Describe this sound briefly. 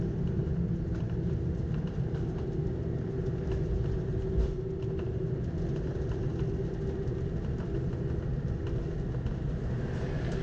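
Cabin noise of a Boeing 747-400 heard from a window seat over the wing during the last of the approach and the landing roll.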